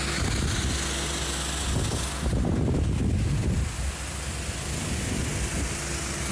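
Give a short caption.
Case IH Steiger 550 tractor running steadily as it pulls the air seeder, its engine hum heard under heavy wind noise on the microphone.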